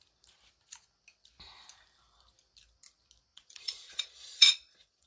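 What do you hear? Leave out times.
Close-up eating sounds of spicy noodle soup: chewing and slurping, with small clicks of a plastic spoon and chopsticks against the bowl.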